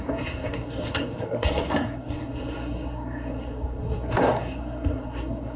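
Knife chopping ham on a cutting board: scattered short knocks of the blade on the board, with one sharp, louder knock about four seconds in.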